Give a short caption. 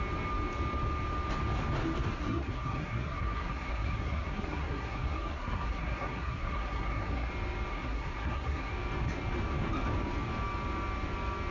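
JR Shikoku 121 series electric train running, heard from inside the car: a continuous low rumble with a steady high tone over it and a few rail-joint clacks.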